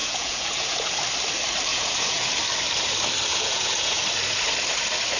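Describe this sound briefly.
Steady running, trickling water of a koi pond.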